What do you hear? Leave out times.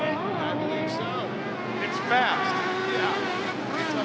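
Several racing UTV engines revving up and down as the pack races over dirt jumps.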